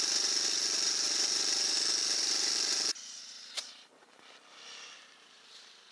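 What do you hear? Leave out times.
Leshy 2x2M two-wheel-drive motorcycle's engine running close by.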